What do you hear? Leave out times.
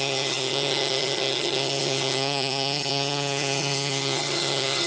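Gas-powered leaf blower used to blast snow off redwood saplings, its engine running mostly at high throttle with a steady high whine and rushing air.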